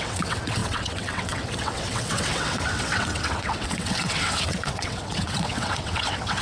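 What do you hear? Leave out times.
American Guinea Hog sow and piglets eating pumpkin: steady wet chewing, smacking and crunching, with a few short high squeals from the piglets.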